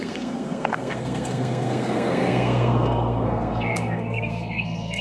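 A motor vehicle passing close by: its engine hum and tyre noise swell to a peak about halfway through and then fade. Short bird chirps come in near the end.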